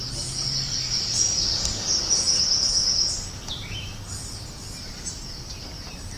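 Insects chirping in a high, pulsing trill that drops away about three seconds in, with a few short bird calls.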